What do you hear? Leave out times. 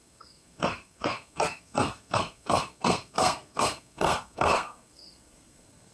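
Hammer driving nails into the wooden roof boards: two blows.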